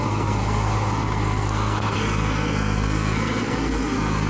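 Massey Ferguson 241 tractor's three-cylinder diesel engine running steadily under load, pulling a seven-tine cultivator through the soil in third gear.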